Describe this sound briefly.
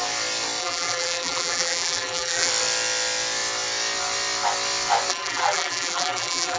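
Electric dog grooming clippers with a #10 blade running steadily while shaving through a heavily matted coat. Mats this thick quickly dull the blade.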